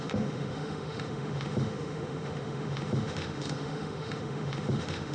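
Handling of a crimping tool and loose wires on a wooden workbench: about five light clicks and taps scattered over a steady low room hum.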